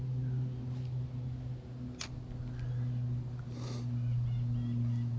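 A steady, low engine drone holding one pitch throughout, with a single sharp click about two seconds in.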